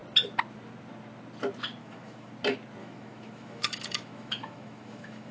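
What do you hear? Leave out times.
A salt-and-pepper Java sparrow at its nest box giving scattered short, sharp clicks and chips.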